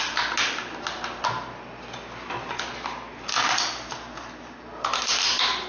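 A leaf stalk being mashed and scraped against the inside of a thin plastic cup to squeeze out its sap, giving several irregular bursts of scratchy clicking and scraping.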